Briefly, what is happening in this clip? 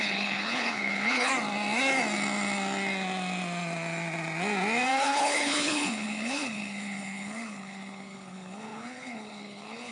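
Small single-cylinder nitro engine of a Team Associated MGT 3.0 RC monster truck running hard, its pitch swinging up and down with the throttle.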